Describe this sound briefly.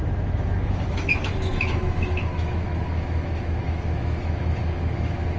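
Scania L94UA city bus driving, heard from inside the passenger cabin: a steady low diesel engine drone with scattered rattles and clicks from the bodywork.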